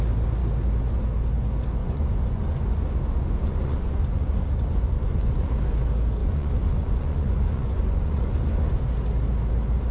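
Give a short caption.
MAN TGX 18.510 truck running steadily at motorway speed: a constant low drone from its straight-six diesel engine mixed with tyre and road noise, heard from inside the cab.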